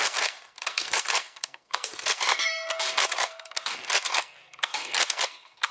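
Nerf Elite Surgefire dart blaster being pumped and fired again and again, a quick run of sharp plastic clacks and pops. A bell-like ding rings out about two and a half seconds in.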